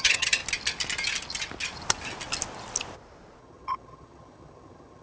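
Rapid, irregular, high-pitched clicking and ticking that cuts off suddenly about three seconds in. It leaves a low hiss, and one short beep sounds near the end.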